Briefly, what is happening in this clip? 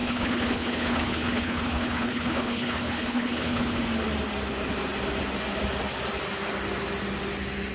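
Femco Durga 25E CNC turning-center spindle and chuck spinning at high speed, near 4,000 rpm.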